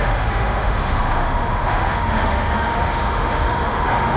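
Road traffic on a city street: a steady mix of passing vehicles with a strong low rumble and a faint steady whine.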